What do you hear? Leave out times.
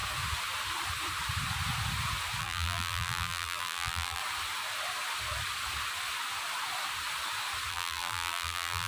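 Waterfall rushing: a steady, even hiss with little low end, and a faint low rumble that comes and goes.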